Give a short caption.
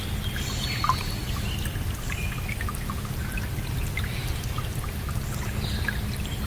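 Outdoor bush ambience: a steady low rumble with many short, high bird calls scattered throughout.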